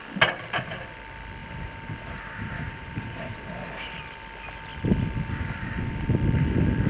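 Wind buffeting the microphone: an irregular low rumbling gust that sets in about five seconds in and keeps growing. Just before it, a short run of quick high chirps.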